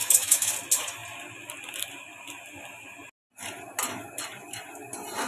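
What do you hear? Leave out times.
Dry popcorn kernels stirred with a metal spatula in a kadhai after oil is poured over them: scraping and a scatter of clicks of kernels and metal against the pan.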